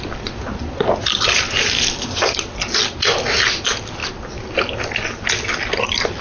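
A person chewing a mouthful of alfredo bacon-and-leek pizza: faint, irregular crunches and mouth clicks.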